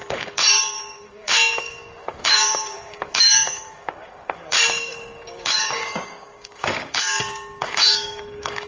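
A steady string of about ten gunshots, roughly one a second, each answered by the ringing clang of a hit steel target.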